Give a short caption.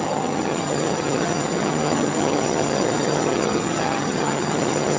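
A Taiwan Railway EMU500 electric commuter train running past the station platform as it pulls in, its rumble growing louder. A thin whine slowly drops in pitch over the sound.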